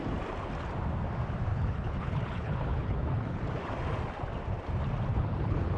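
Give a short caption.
Wind buffeting the microphone over choppy open sea.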